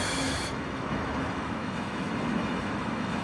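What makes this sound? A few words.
electric train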